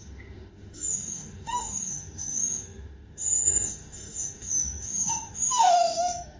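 Maltese puppy whining: a string of about eight short, high-pitched whines with a brief pause about two and a half seconds in. The puppy is asking to be lifted out of the washbasin.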